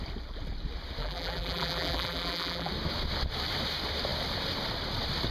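Steady rush of sea water washing past a moving boat's hull, with wind buffeting the microphone.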